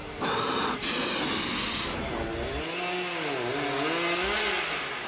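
Two-stroke chainsaw engine revved hard twice in quick succession. This is followed by a quieter stretch holding a lower sound that wavers up and down in pitch.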